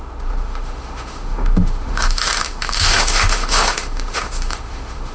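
Foil trading-card pack wrapper being torn open and crinkled by hand, a dense crackling from about one and a half seconds in that lasts roughly two seconds.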